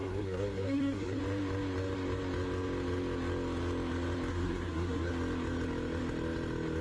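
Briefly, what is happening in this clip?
Mercury 25 hp outboard motor running just after starting, catching and settling into a steady idle.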